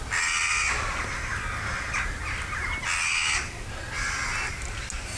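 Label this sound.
crow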